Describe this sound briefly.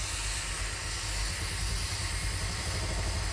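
Hot air rework station blowing a steady hiss of air onto a laptop motherboard to desolder a power-regulator IC, with a constant low hum underneath.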